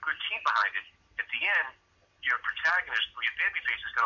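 Speech only: a voice talking over a telephone line, thin and narrow in tone, with short pauses.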